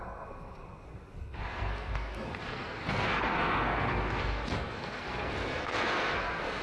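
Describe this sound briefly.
Ice hockey practice on a rink: skate blades scraping the ice and sticks and pucks clacking in sharp knocks, with voices calling in the background.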